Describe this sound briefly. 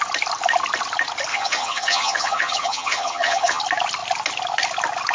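Water trickling and splashing from the bamboo spouts and water wheel of a miniature garden water feature.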